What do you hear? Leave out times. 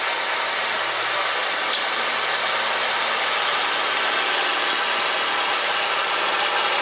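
John Deere farm tractor's diesel engine running loud and steady under heavy load as it drags a weight-transfer sled.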